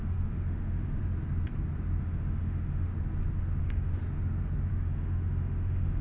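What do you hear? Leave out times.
Inside the cabin of a moving city route bus: a steady low engine and road drone, with occasional faint ticks and rattles.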